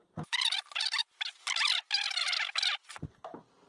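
Plastic on plastic squeaking and scraping in several broken high-pitched squeals as the inner container is pulled out of a small plastic car cooler.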